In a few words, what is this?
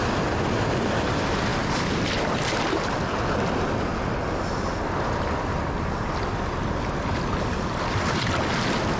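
wind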